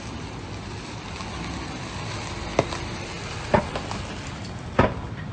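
Steady outdoor background rumble with three sharp knocks, the first a little under three seconds in and the others about a second apart.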